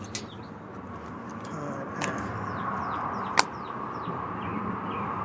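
Small birds chirping over and over in short, falling chirps, under steady outdoor background noise. A couple of sharp clicks come from an earbud being handled close to the phone's microphone, the loudest about three and a half seconds in.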